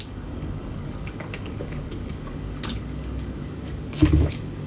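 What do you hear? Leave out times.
Plastic water bottle creaking and clicking as it is drunk from, over a steady low hum.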